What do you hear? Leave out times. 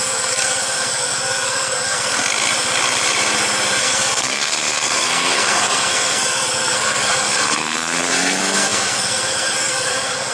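Vehicle engine idling steadily with a fast, even low throb.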